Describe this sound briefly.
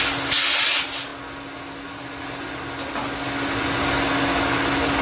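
Steady hum of the Bridgeport milling machine running, one fixed tone.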